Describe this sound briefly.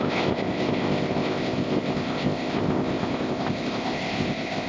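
Tractor running steadily under load as it pulls a Soilmaster independent disc harrow, its discs cutting and throwing dry soil.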